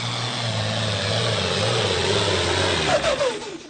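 Pulling tractor's diesel engine running loud and hard on the track, its pitch dropping about three seconds in as the throttle comes off, then fading away.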